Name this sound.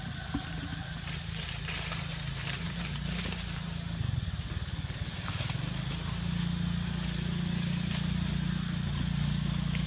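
engine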